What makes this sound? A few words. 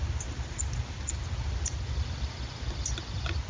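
bird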